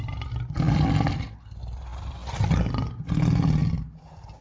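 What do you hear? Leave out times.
Lion roaring.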